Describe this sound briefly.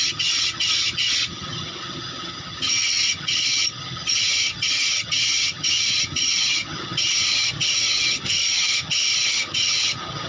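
A small motor-driven grinding disc cuts the teeth of a steel hand saw, sharpening and re-forming them.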